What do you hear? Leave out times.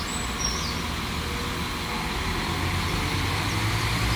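Northern Class 195 diesel multiple unit pulling away from the platform.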